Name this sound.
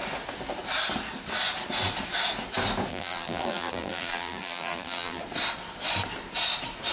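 animal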